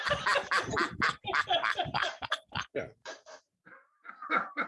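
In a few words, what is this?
laughter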